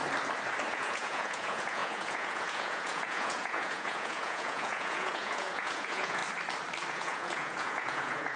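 An audience applauding, a loud, steady round of clapping that starts all at once and fades away at the end.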